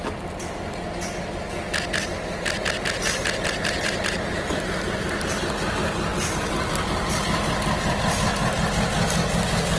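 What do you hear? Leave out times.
Diesel locomotive pushing a snow plow car along the track.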